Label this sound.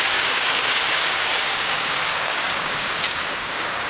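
waterfall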